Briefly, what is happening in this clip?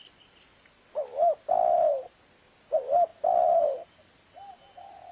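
Spotted dove cooing.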